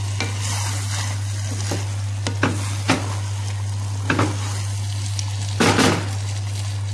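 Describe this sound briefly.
Pot of basmati rice boiling in its seasoned water, a steady bubbling.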